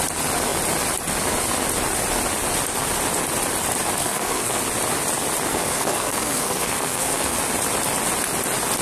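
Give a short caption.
Heavy rain falling steadily on a paved road and roadside vegetation: a dense, even hiss with scattered ticks of drops.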